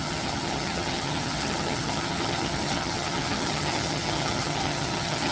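Small waterfall in a mountain stream pouring over boulders into a pool: a steady rush of falling water.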